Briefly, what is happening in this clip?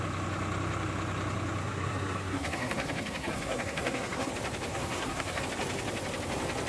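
Swaraj 744 FE tractor's three-cylinder diesel engine running steadily under load, driving a wheat thresher.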